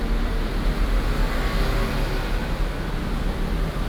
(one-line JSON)
{"title": "仁愛區, Keelung City - Walking on the road", "date": "2016-07-16 18:16:00", "description": "from the station, Walking on the road, Traffic Sound, Footsteps", "latitude": "25.13", "longitude": "121.74", "altitude": "10", "timezone": "Asia/Taipei"}